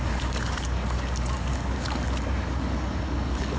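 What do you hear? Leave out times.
A hooked catfish splashing and thrashing at the surface at the water's edge, making scattered short splashes and knocks over a steady low rumble.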